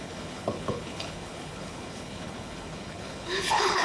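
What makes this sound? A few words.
laughter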